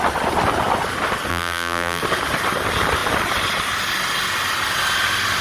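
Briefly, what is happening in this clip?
Turbocharged 2.5-litre EJ25 flat-four of a Subaru Forester 2.5 XT running under load on a chassis dyno, heard from behind the car through an exhaust with the rear silencer removed.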